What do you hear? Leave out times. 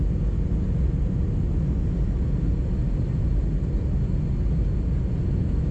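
Steady cabin rumble inside an Airbus A319-100: engine and airflow noise, with a faint steady tone over it.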